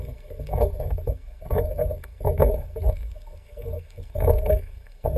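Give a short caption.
Muffled water noise heard through an underwater camera housing on a speargun, a low rumble that rises and falls irregularly as the gun moves through the water.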